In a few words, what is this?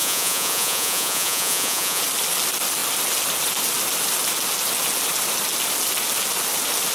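hiss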